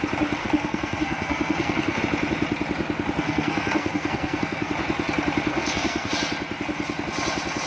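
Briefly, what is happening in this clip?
Engine-driven circular sawmill running steadily as a coconut-trunk beam is fed through the blade.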